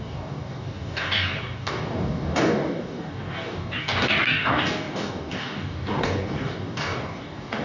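Snooker balls in play. A sharp click comes about four seconds in, as the cue strikes the cue ball and the balls clack together. Further knocks follow as balls hit the cushions and the blue drops into a pocket.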